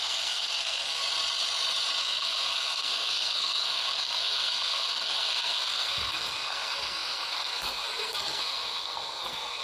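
Model freight train rolling past: a steady whir and rattle of metal wheels on the rails and the locomotive's motor and gearing, building to a peak near the middle and easing off as it moves away, with a few light clicks in the last few seconds.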